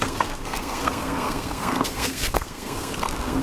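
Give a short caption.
Electric mountain bike riding a rough forest trail: tyres rolling over dirt and roots, with frequent rattling knocks from the bike.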